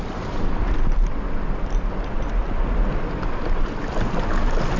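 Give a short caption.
Waves washing and breaking against a rocky shoreline, with wind buffeting the microphone.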